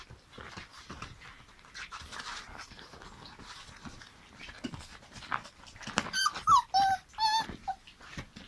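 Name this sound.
puppy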